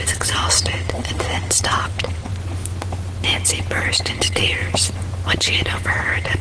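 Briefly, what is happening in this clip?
Whispered speech: a story read aloud in a whisper, in short phrases with small mouth clicks, over a steady low hum.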